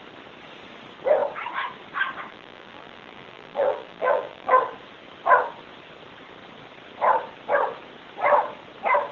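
Dogs barking in play while wrestling: about a dozen short, quiet barks in quick groups of three or four.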